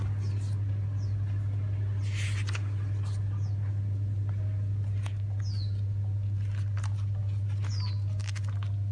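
Manga paperback pages being turned and flipped: paper rustling and small sharp taps over a loud, steady low hum. Short high falling chirps recur about every two seconds.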